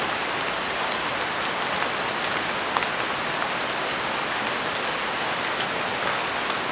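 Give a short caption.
Steady rain falling, an even hiss, with scattered louder single drops hitting close by.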